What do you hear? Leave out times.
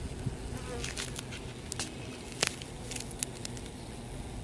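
Honeybees buzzing faintly at the entrance hole of a polystyrene hive.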